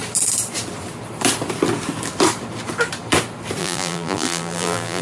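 Box cutter slitting packing tape on a cardboard box: a short rasp of tape being cut about half a second in, then a series of sharp clicks and knocks against the cardboard.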